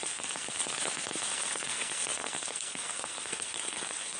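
Rain falling on wet ground: a steady hiss dotted with many sharp drop hits every second.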